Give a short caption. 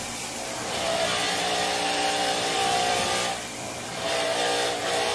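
Electric upright floor scrubber running on a wet hardwood floor, a steady motor hum with a hiss.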